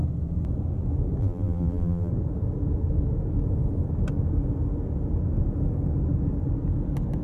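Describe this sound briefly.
A car's engine and road noise: a steady low rumble while driving.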